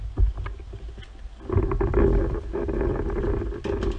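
Pressure washer starting about one and a half seconds in and then running steadily, a constant motor hum under the hiss of the water jet. It is preceded by a few light knocks from handling the gun.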